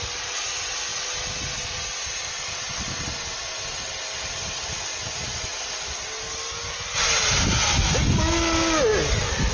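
Corded electric chainsaw running with a steady whine, then, about six and a half seconds in, cutting into overhead branches: much louder and rougher, its pitch sagging under the load.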